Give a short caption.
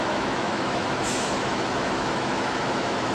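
Loud, steady drone of heavy machinery with a low hum running under it, broken by short bouts of clatter a couple of times.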